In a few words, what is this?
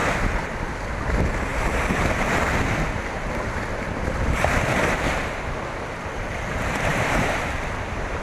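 waves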